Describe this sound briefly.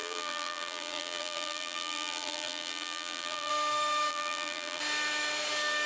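CNC router spindle running with a steady whine while its carving bit cuts a relief pattern into a wooden panel, with a hiss from the cut.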